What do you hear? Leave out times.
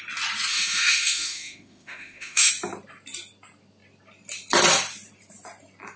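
Press-stud buttons on a leather axe sheath being unsnapped: a short rustle of leather.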